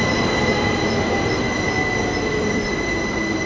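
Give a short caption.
Rhaetian Railway InterRegio train heard through an open window.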